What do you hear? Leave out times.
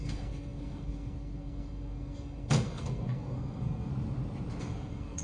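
Kawasaki-CRRC Sifang C151C metro train braking into a station.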